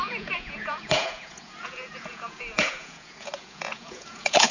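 Curved machete chopping into the husk of a tender green coconut to open it: three sharp blows about a second and a half apart, the last one the loudest.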